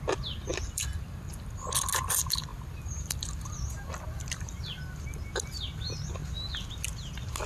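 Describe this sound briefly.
A person chewing food, close to the microphone.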